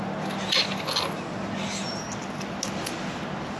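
A hand tool clicking and clinking against the metal fittings at an SD20 sail drive's propeller shaft. There are a few sharp clicks: the loudest comes about half a second in, and two more follow in quick succession later on.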